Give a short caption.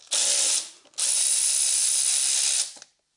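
A cordless power tool spinning a socket on a long extension to undo fuse-box fixings.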